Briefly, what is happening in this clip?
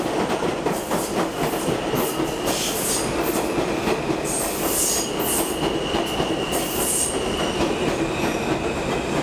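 NYC Subway R160 train approaching and pulling into the station, its wheels rumbling and clacking over the rails.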